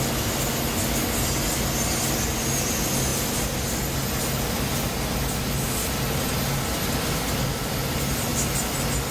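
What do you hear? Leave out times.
Ashok Leyland BS4 bus's diesel engine running steadily on the move, a constant low drone over road and body noise.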